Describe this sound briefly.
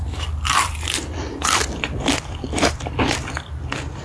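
Crisp, thick flour coating of deep-fried chicken wings crunching as it is bitten and broken apart.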